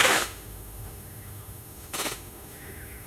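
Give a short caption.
Clear plastic wrap crinkling and packing tape being pulled off its roll, in about a dozen short, loud, irregular bursts, as the film is taped onto a bamboo frame.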